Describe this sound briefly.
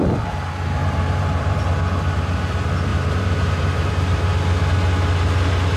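Kubota ER448 four-row, 48-horsepower combine harvester running while cutting rice: a steady machine drone with a low hum and thin steady whines, growing louder as the machine comes close.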